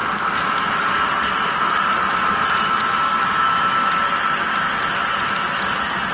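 S scale model freight train's cars rolling along the track: a steady rolling hiss of metal wheels on rail with light, irregular clicks, over a steady high-pitched whine.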